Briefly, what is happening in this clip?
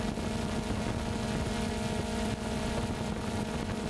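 DJI Phantom 2 quadcopter's motors and propellers spinning at a steady speed: an even, unchanging hum with several steady tones above it and a windy hiss.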